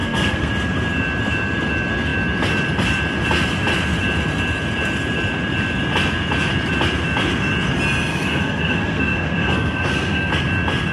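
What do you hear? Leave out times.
A freight train of autorack and gondola cars rolling past slowly: a steady rumble with irregular clacks as the wheels cross rail joints. Over it runs a constant high wheel squeal.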